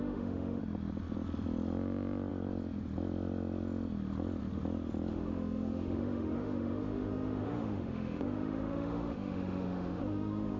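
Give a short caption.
Yamaha Warrior 350 ATV's single-cylinder four-stroke engine, breathing through a custom Rossier exhaust, running under load. Its pitch rises and falls again and again as the throttle is opened and eased.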